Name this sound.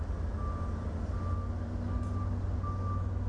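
backup alarm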